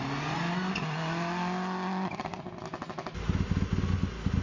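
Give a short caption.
Rally car engine revving hard, its note climbing as the car accelerates along the stage. After a cut a loud, choppy low rumble takes over.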